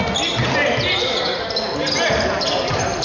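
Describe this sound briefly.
Spectators chattering close by in a reverberant sports hall, over a basketball being dribbled on the wooden court.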